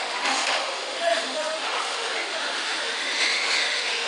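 Indistinct voices over a steady hum, with a couple of short clicks about half a second in.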